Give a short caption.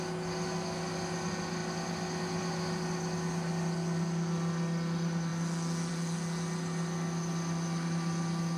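CNC router's spindle running steadily as the bit cuts a door-panel outline into a wood sheet: a steady hum with high overtones over the hiss of the cut.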